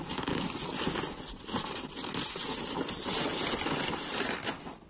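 Sheets of paper rustling and crinkling as they are handled and turned over, in irregular crackles that die away near the end.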